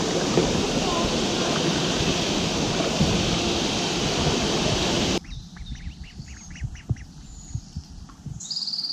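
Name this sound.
rushing water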